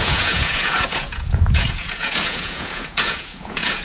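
Loose gravel crunching and scraping under a rake, in several uneven strokes as the gravel is raked out smooth.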